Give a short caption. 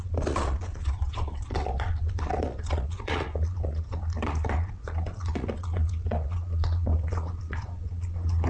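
A dog crunching and gnawing on a rawhide chew bone: a run of irregular, crisp crunches.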